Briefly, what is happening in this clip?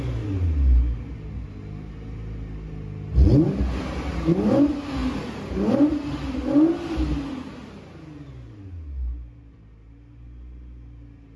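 2008 Nissan GT-R R35's twin-turbo 3.8-litre V6 (VR38DETT), running with its first catalytic converters replaced by straight pipes and the stock muffler, revved while parked.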